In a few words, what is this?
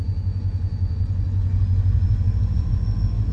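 diesel locomotive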